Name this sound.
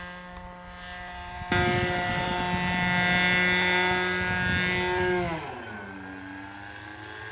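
model airplane engine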